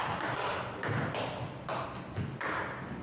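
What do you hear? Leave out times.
Table tennis rally.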